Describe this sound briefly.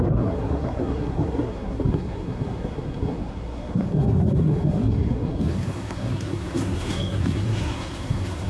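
Thunder rumbling through heavy rain.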